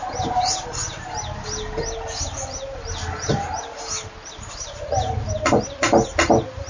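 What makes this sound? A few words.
chicken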